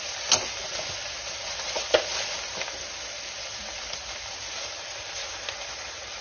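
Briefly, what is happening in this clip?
Wet spinach sizzling and steaming in a hot skillet: a steady hiss.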